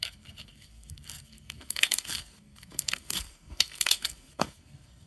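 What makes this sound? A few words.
slime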